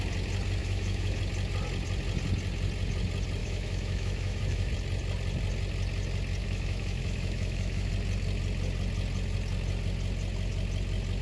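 Tow vehicle's engine running at a steady low idle while hitched to the travel trailer.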